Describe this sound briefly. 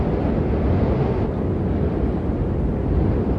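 Strong wind blowing in a steady low rumble.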